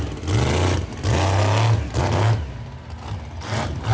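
Scarlet Bandit monster truck's engine revving in several short bursts as the truck drives across the dirt.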